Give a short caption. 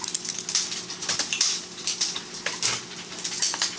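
Repeated rattling and clattering of a wooden pet gate as small dogs push against it and knock it flat on a tile floor, with many sharp knocks and clicks.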